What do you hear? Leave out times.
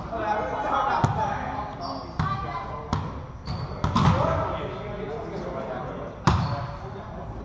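Indoor volleyball rally with a string of sharp smacks as hands strike the ball and the ball hits the hardwood floor.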